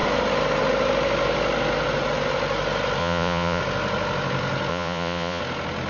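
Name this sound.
tractor engine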